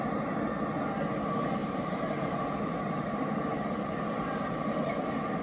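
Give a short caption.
Steady rumble of passing city vehicles, loud and without a break.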